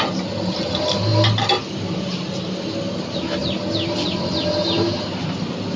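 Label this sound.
ladle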